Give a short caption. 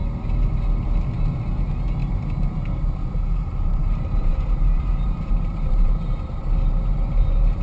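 Ford Windstar minivan driving, heard inside the cabin: steady engine and road noise with a heavy low rumble. It cuts in and out abruptly.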